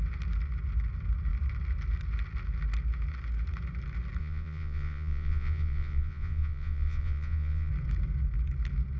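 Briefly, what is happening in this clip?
Car driving slowly up a gravel road: a steady low rumble of engine and tyres on the gravel, with engine tones that rise and fall a little.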